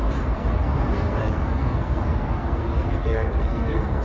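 A steady low rumble of outdoor background noise, with a few brief faint bits of voice.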